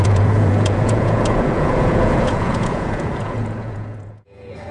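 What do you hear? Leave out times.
Car engine and tyre noise heard from inside the cabin while driving.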